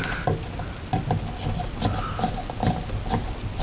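A screwdriver tightening small screws on a 3D-printed plastic amplifier bracket: faint, irregular clicks and scrapes.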